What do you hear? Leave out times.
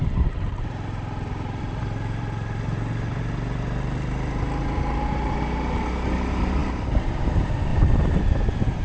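Small motorbike engine running while climbing a hill road, its pitch rising and falling with the throttle, over a steady rumble of wind on the microphone.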